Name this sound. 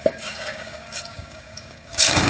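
pigeon wings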